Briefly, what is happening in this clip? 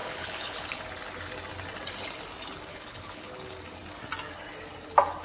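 Cornflour slurry pouring into a pan of simmering onion-and-capsicum sauce, faint.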